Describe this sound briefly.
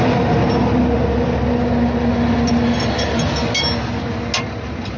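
Spanners clinking on the steel U-bolts and hanger of a lorry's rear leaf-spring suspension as a broken main leaf spring is taken off: scattered sharp metal clinks.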